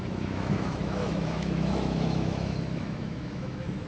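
Motor vehicle engine running in the background, growing louder over the middle seconds and then easing off, with a short knock just under a second in.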